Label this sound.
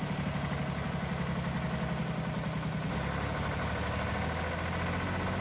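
tractor engine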